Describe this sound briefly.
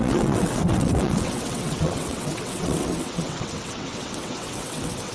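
Steady rain falling.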